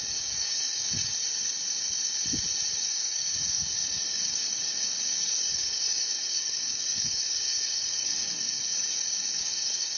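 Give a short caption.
A shower running, its spray making a steady hiss, with irregular low thuds scattered through it.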